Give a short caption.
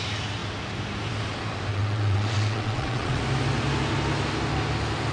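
A vehicle engine running as a steady low drone over a wash of road-like noise.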